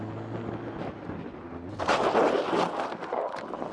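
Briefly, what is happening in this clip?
A motorcycle's engine running with a slowly rising pitch.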